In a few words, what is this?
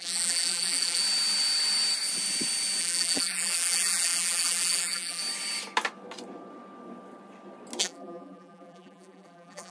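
heat gun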